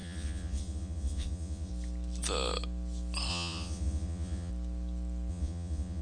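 Steady electrical mains hum with a stack of overtones on the recording, with two brief soft noises a little past the middle.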